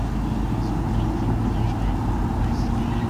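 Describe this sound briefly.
A steady low mechanical drone with a hum that slowly rises in pitch, and faint short high chirps over it.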